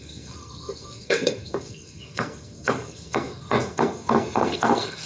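Cleaver chopping termite mushrooms on a wooden chopping block: a few spaced strikes at first, then quicker chopping at about four strikes a second in the second half.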